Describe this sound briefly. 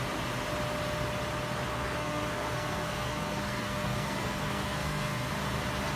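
Woodmaster CNC double-end oval tenoning machine running: motors and spinning brush-sanding heads make a steady whirring noise with several steady hums underneath.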